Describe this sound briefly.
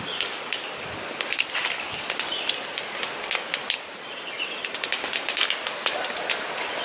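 Small wood fire crackling in irregular sharp snaps, mixed with the rustle of leaves being handled.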